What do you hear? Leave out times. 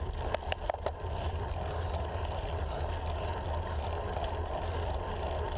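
Steady wind rush and road rumble picked up by a camera on a road bike's handlebars while riding, with a few faint knocks.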